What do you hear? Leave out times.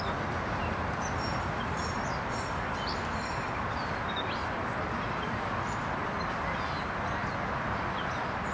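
Small birds chirping in short, scattered high calls over a steady, even background rush.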